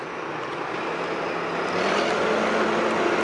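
Backhoe loader's diesel engine running close by, a loud steady mechanical noise that grows louder about two seconds in, with a steady low hum joining it.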